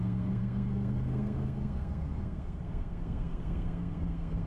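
Yamaha MT-10's crossplane inline-four running through an Akrapovic exhaust, heard on board while riding and picking up speed. The steady engine note breaks up into a rougher rumble about one and a half seconds in.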